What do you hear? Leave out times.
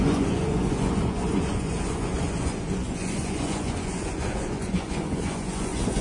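A VL10 two-section electric locomotive passing close by with a steady low hum.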